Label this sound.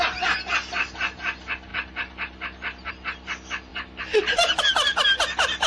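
laughter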